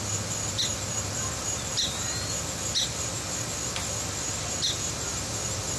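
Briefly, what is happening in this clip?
Summer insect chorus making a steady high-pitched drone.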